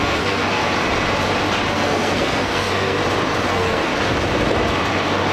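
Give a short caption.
Komatsu PC490 heavy-duty excavator's diesel engine running steadily with a low hum under a continuous rumbling clatter of demolition work.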